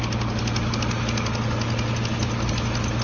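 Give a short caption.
An engine running steadily at idle: a low, even hum with a fast, regular knocking tick over it.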